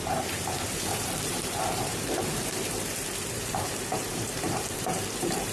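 Chopped onions and green chillies sizzling in hot oil in a kadhai, lightly browning, stirred with a wooden spatula that scrapes and knocks against the pan now and then.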